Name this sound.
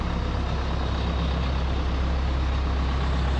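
wood chipper engine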